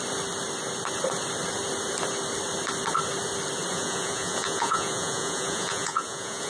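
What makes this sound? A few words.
remote control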